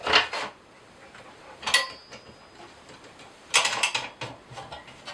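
Hand handling of a scroll saw blade holder and wooden workpiece as a sanding blade is hooked in. A few brief scrapes, a sharp metallic click with a short ring about one and a half seconds in, then a cluster of small clicks and rattles around three and a half seconds in and again near the end. The saw is not running.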